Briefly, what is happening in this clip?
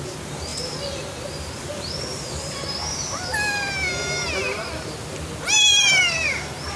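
Very young kitten meowing: faint high mews.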